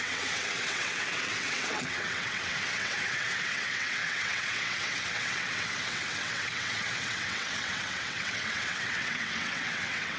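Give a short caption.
Model double-stack intermodal container cars rolling past on the layout track.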